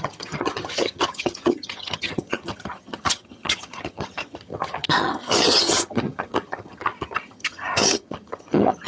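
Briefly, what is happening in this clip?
Close-miked eating sounds.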